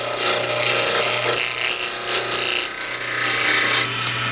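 JET mini wood lathe running with a steady motor hum while a gouge cuts a spinning wooden pen blank on a mandrel. The scraping of the cut swells and fades as the tool is moved along, easing off briefly about three seconds in.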